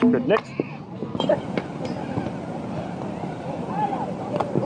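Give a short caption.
Baseball bat hitting front-tossed balls in a batting cage.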